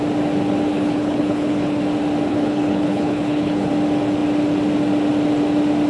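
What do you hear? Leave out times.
Hair dryer running steadily: an even rush of air over a constant motor hum.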